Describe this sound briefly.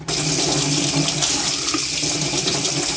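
Plastic film on a tofu pack crinkling and clicking as it is peeled open.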